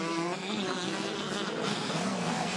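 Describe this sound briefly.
Several small two-stroke motocross bikes racing, engines revving up and down over one another as riders accelerate, jump and climb. A steady low drone runs underneath the changing engine notes.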